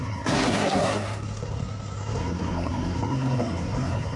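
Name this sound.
engine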